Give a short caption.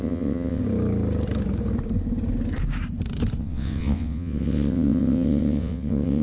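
Kawasaki KFX sport quad engine running under the rider, its pitch rising and falling as the throttle is worked over the sand track.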